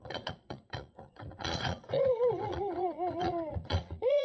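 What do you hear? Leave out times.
Items in a recycling bin clattering and rattling as it is rummaged through: a quick run of clicks and knocks.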